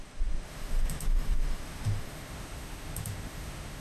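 Computer mouse clicking: a quick double click about a second in and another about three seconds in, with a low rumbling bump underneath during the first half.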